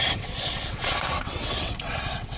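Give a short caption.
Hands digging and squelching in wet mud, faint and scattered.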